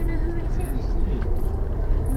Behoes Ln, Reading, UK - Behoes Lane Meditation
Meditation on Behoes Lane in Woodcote looking out over the Thames and Moulsford with Didcot power station in the distance. The shifting drone of a lawn mower is prominent throughout most of the recording punctuated in the foreground with birds and the scurrying of two rats that were intrigued by my presence. Recorded on a Sound Devices 788T with a pair of Sennheiser 8020s either side of a Jecklin Disk.